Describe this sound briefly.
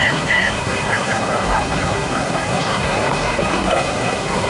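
A flock of water birds calling faintly over a steady outdoor hiss.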